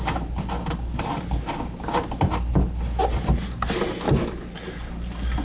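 Scattered light clicks and knocks of coax cables, connectors and a small metal antenna switch box being handled on a wooden workbench, with a louder knock about four seconds in, over a steady low hum.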